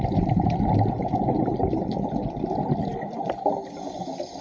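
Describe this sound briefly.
Scuba diver breathing through a regulator underwater: a short hiss on each inhale.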